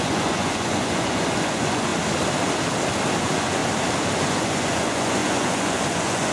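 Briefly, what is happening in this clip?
River water rushing over a low, wide rock-ledge waterfall and through the rapids below it.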